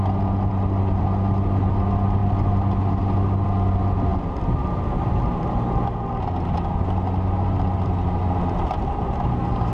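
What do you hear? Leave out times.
Motor running steadily at a constant pitch.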